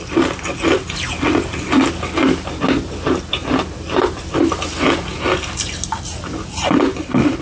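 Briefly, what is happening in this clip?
Close-miked chewing of edible clay with the mouth closed.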